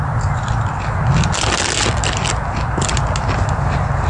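Crunching of a ridged potato chip being chewed, in a few short crisp bursts around the middle, over a low steady rumble.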